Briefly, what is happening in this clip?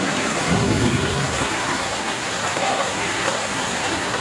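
Steady rain falling on and around a corrugated metal roof, an even hiss throughout, with a few brief low swells.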